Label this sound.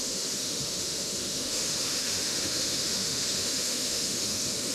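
deep frying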